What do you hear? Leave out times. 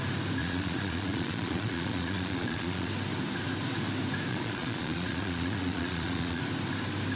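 A steady, unchanging low droning hum under an even hiss.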